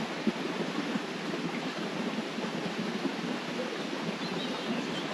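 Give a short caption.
River water flowing, a steady rushing with small irregular splashes and gurgles.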